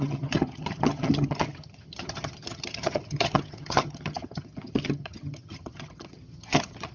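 Live fish flapping and slapping against a plastic tub as they are tipped in from a plastic box, with plastic knocking and rattling. It is an irregular run of quick wet slaps and knocks, with a few louder knocks near the end.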